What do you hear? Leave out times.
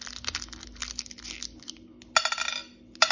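Plastic candy wrappers crinkling and tearing as a lollipop and twist-wrapped sweets are unwrapped by hand.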